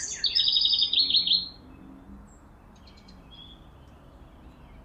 Sound effects > Animals
Morning Birds in my bacjyard in Virginia.
These are the sounds of my backyard. The sounds of the birds of Virginia in April.
bird, Birds, sounds, Virginia